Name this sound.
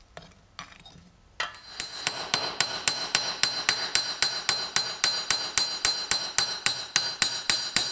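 hammer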